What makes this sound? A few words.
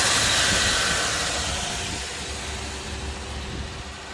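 car engine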